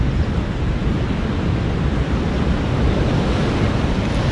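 Steady wind noise on the microphone over small waves washing onto the shore.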